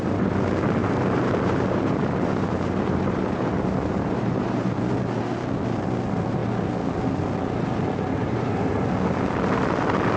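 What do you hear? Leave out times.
Dark ambient drone.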